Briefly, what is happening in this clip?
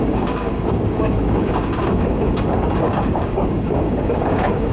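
Nagano Electric Railway 3500 series electric train running, heard from inside the car: a steady rumble of wheels on rail with irregular clicks and knocks from the track.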